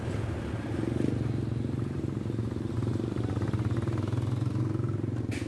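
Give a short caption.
Motorcycle engine running steadily with a low hum.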